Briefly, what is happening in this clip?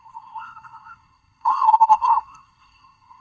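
Zebra dove (perkutut) singing.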